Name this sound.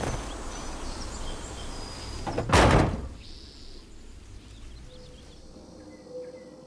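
car door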